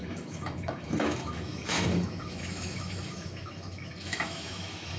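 Gas stove burner being lit: two sharp clicks a little over a second in, the second and loudest with a short rushing tail as the gas catches, then a faint steady hiss of the flame. A smaller double click comes near the end.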